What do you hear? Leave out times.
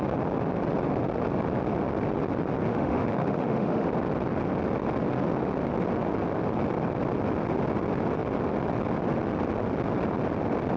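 Quest Kodiak's single turboprop engine and propeller running steadily in level flight, with wind rushing over the microphone.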